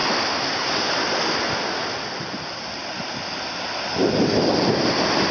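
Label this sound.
wind and waves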